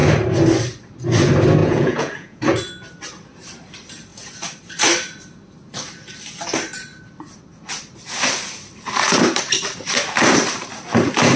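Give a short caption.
Plastic wrap rustling, and foam packing and treadmill parts being handled in a cardboard shipping box: irregular rustles and knocks, with a few brief squeaks.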